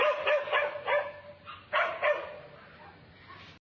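Dog barking: four quick barks, then two more after a short pause. The sound cuts off suddenly near the end.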